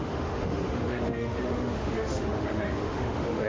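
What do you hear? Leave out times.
Moving train heard from an open carriage window: a steady, loud rumble with wind buffeting the microphone.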